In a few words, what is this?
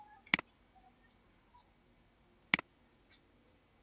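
computer mouse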